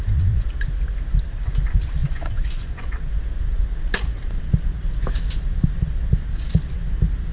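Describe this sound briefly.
Steady low rumble of wind on the microphone, with scattered soft knocks and clicks from a man moving about in a wooden dugout canoe and handling fishing line.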